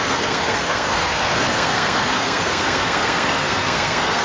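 A heavy rain shower falling steadily on a wet concrete terrace, an even, dense hiss of drops.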